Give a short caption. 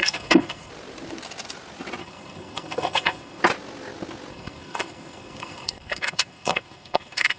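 Light clicks and knocks of steel bolts and coupler nuts being handled on a wooden beam.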